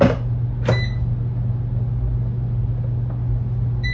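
An air fryer is shut with a loud thud, then its control panel gives short high beeps as it is set, once about a second in and again near the end.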